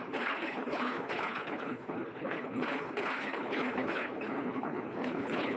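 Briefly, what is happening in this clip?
Sri Lankan intercity passenger train's coaches passing a level crossing, the wheels clacking over the rail joints in a fast, steady stream of clicks.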